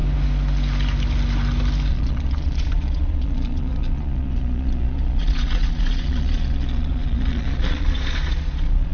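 Doosan crawler excavator's diesel engine running steadily, heard from inside the cab. Over it come two rattling, pouring stretches of soil and stones falling from the bucket, the second, about five seconds in, as mud is dumped into standing water.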